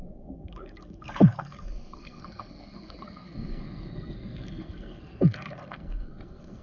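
Weddell seals calling underwater beneath the sea ice: two sharp downward-sweeping chirps about four seconds apart, over a long, thin whistle that slowly falls in pitch, with a low water hiss behind.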